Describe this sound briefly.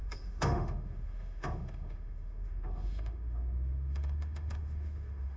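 A landing net holding a freshly caught silver carp being handled at the water's edge: a string of sharp knocks and clatters over a steady low rumble.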